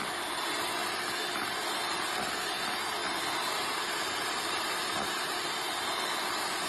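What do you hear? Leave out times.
Kenwood electric hand mixer running steadily, its twin beaters whisking a thick cream mixture in a plastic bowl: an even motor whir with a few faint ticks.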